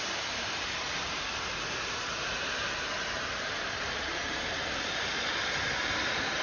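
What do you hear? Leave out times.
Steam locomotive No. 30541, a Southern Railway Q class 0-6-0, passing close alongside with a loud, steady hiss of steam.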